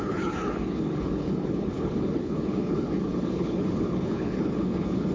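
Boeing 737-300's CFM56 turbofan engines running steadily at low power as the jet taxis, heard inside the cabin as a steady rumbling drone. A short falling tone sounds near the start.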